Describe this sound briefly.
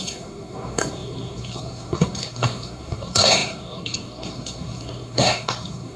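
Metal spoon and fork clinking and scraping against a ceramic plate during eating, with a few sharp clinks.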